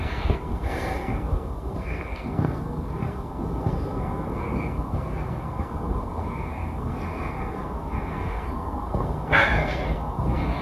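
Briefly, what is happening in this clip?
Footsteps on the gritty floor of a tunnel, at walking pace, over a low steady rumble.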